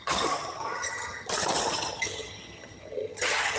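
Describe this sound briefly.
Badminton rally.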